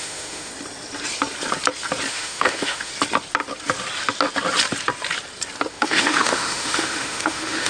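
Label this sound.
frying food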